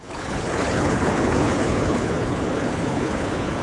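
Steady rushing water noise, like ocean surf or an underwater ambience, that swells in just after a cut and then holds evenly.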